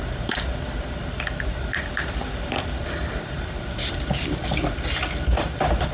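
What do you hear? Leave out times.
Small clicks and knocks of toiletries being handled, a lip balm tin and a body-mist spray bottle.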